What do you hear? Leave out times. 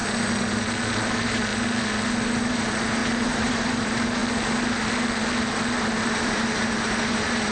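DJI F450 quadcopter's four brushless electric motors and propellers buzzing in flight, heard from the onboard camera.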